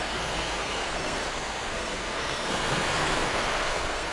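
Water rushing and splashing along the hull of a small sailing yacht under way through choppy water, with a steady hiss of wind.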